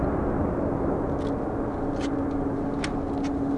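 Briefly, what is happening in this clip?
Airbus A350 jet engines running steadily: a continuous rumble with a steady hum, and faint scattered clicks over it.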